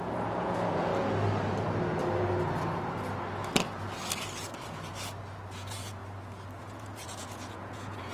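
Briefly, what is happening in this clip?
Rubbing of a fishing-rod blank section being slid into a larger blank at an epoxied joint.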